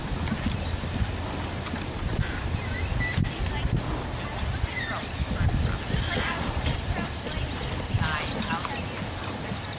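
A pony's hooves thudding on soft sand arena footing as it canters round a jumping course, with one sharper, louder thump about three seconds in. Faint voices in the background.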